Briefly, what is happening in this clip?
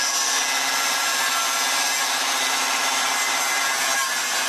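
Handheld angle grinder cutting steel with an abrasive disc, a continuous loud grinding whine.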